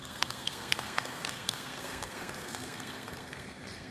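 Light applause from an audience, with a few sharper separate claps standing out in the first two seconds, then thinning and fading away.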